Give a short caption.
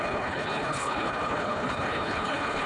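Pacific National NR class diesel-electric locomotive (GE Cv40-9i) running steadily under power alongside a moving car, heard from the car. A continuous drone with a steady whine in it, mixed with road and wind noise.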